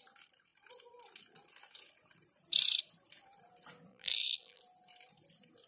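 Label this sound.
white-eye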